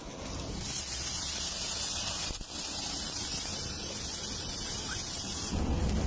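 Water poured into a smoking-hot iron wok of stir-fried vegetables, hissing and sizzling as it flashes to steam. The hiss sets in about half a second in, and a low rumble comes up near the end.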